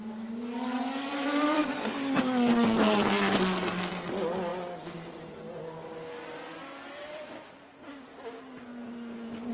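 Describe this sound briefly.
BMW V12 LMR's naturally aspirated 6.0-litre V12 racing engine driven hard past the spectators, revving up and dropping back through the gears in several surges with the pitch climbing and falling.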